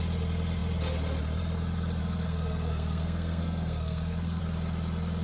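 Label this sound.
diesel engine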